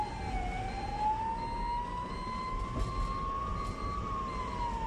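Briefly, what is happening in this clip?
Ambulance siren wailing.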